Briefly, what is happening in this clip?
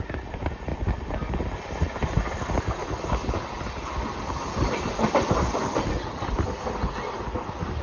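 Train running on the rails, heard from aboard.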